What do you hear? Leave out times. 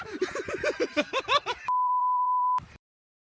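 A person laughing hard in quick, high-pitched bursts, cut off by a censor bleep.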